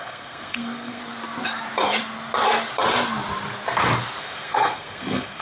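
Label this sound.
wok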